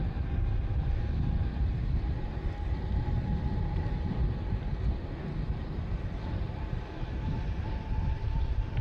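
Wind buffeting the microphone on an Eahora XC100 electric bike riding at about 20 mph, over a thin steady whine from its hub motor that rises slightly in pitch in the second half as the bike speeds up.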